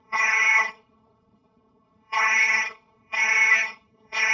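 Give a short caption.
School fire alarm horn sounding in a buzzy tone.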